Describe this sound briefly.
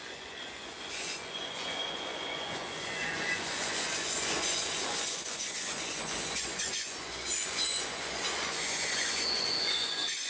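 Loaded autorack cars of a BNSF freight train rolling past on a curve: steady rumble and clatter of steel wheels on rail, with high-pitched wheel flange squeal that comes and goes.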